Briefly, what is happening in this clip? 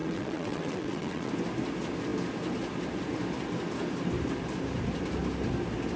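Steady low rumbling noise with faint ticks, holding even throughout.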